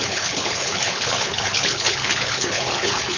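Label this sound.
water fountain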